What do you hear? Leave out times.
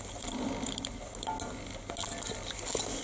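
A blade cutting and prying at the plastic base of an LED filament lamp, giving a scatter of small irregular clicks and snaps.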